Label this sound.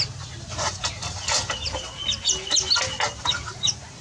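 chick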